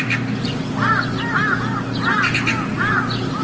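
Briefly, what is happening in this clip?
Birds calling.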